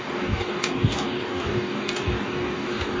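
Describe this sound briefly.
Scattered light metallic clicks and taps from handling a CO2 airsoft revolver's cylinder and its loaded shells, over a steady low hum.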